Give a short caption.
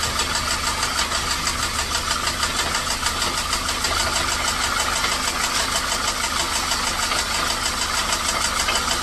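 Ford Focus hatchback's engine idling with a steady, rhythmic knock from the bottom end, loudest nearest the driver's side. The owner takes it for rod knock.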